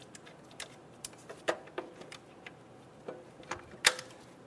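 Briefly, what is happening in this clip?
A car alternator being handled and worked into its mounting in the engine bay.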